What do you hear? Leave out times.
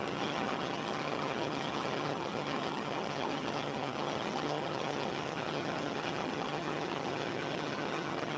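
DSB class MH diesel-hydraulic shunting locomotive running along the line, heard from inside its cab: a steady drone from the engine and transmission, mixed with wheel-on-rail noise.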